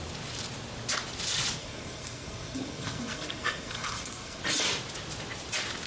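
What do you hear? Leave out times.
A scent-detection dog panting in short breathy bursts while it searches.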